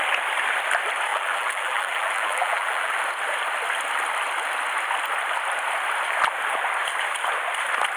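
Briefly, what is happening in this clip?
Shallow mountain stream running over rocks: a steady, unbroken rush of water.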